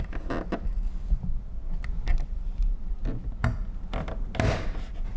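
Irregular clicks and taps of a chrome emblem being pushed by hand into a car's front grille, its prongs seating in the mounting holes, over a steady low hum.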